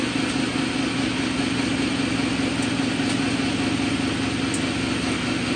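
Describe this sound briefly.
Steady low machine hum with an even hiss over it, like a small appliance motor or fan running, with a few faint ticks.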